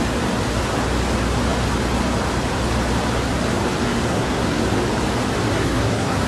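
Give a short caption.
Steady, even hiss like running water.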